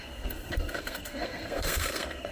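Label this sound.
kick-starter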